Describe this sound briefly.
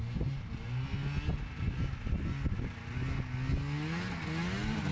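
Ski-Doo Mach 1 snowmobile's Rotax 521 two-stroke twin running under way.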